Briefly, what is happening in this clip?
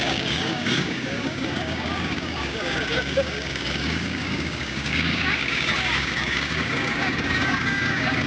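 Heavy vehicle engines running, their pitch stepping up and down as they rev, under the chatter of a crowd of onlookers.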